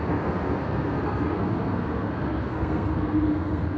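MTR M-train electric multiple unit running at speed through a tunnel, heard from inside the car: a loud, steady rumble of wheels on rail, with a faint motor whine that rises slightly and then holds.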